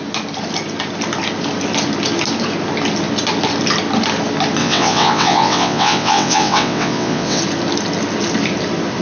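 A metal spoon stirring yeast dissolved in water in a plastic measuring jug: irregular light clicks and scrapes against the jug's sides, with the liquid swishing. Near the end the jug is tipped and the liquid poured out.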